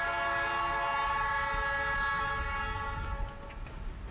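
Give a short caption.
Canadian Pacific freight train's hopper cars rolling past with a steady low rumble, while the locomotive's air horn sounds from up the line.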